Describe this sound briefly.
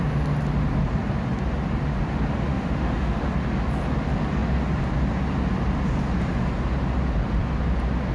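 Steady road noise heard from inside a moving car's cabin: tyre roar and engine hum at cruising speed in a road tunnel.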